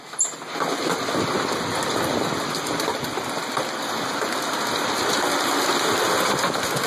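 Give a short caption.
Large hail pounding down in a dense, steady roar, heard from inside a house.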